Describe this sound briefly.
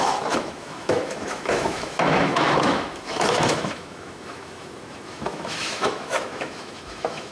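Hard plastic door trim panel being handled and turned over: irregular knocks, clicks and scraping of plastic parts.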